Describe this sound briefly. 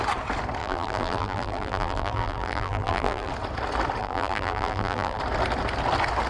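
Sport-On Explorer off-road handcycle rolling down a rutted, rocky dirt trail: fat knobby tyres crunching over loose stones, with many small rattles from the frame and suspension over a steady low rumble.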